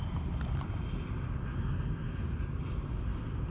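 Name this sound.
aircraft engine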